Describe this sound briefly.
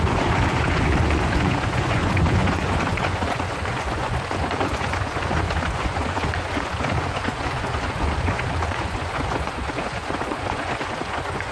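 Heavy rain falling steadily.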